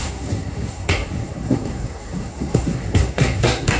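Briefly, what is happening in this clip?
Hands patting and pressing a folded block of puff pastry dough on a floured countertop. Soft slaps and light taps are scattered through.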